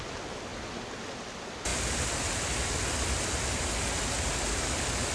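Steady rushing of a shallow stream flowing over rocks and a riffle, which jumps suddenly louder and brighter about one and a half seconds in and then holds steady.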